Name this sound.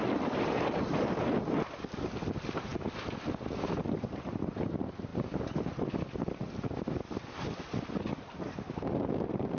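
wind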